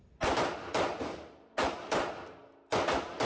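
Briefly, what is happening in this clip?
Gunshots from a Smith & Wesson M1917 snub-nosed .45 ACP revolver in an indoor range, each sharp report trailed by ringing echo. They come singly and in quick strings of several shots, with short pauses between strings.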